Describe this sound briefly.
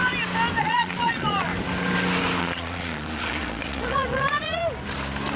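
A motor running with a steady low hum.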